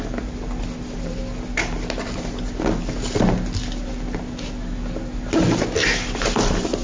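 Cardboard product box being handled and opened: scattered soft taps and scrapes, then a short run of scraping and rubbing about five and a half seconds in as the lid is worked open.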